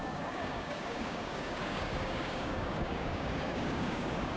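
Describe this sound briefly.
Surf breaking and washing around the legs of someone wading in the shallows, with wind buffeting the microphone.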